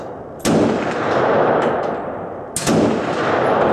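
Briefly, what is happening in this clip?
CZ-52 pistol firing 7.62×25 mm rounds in slow aimed fire.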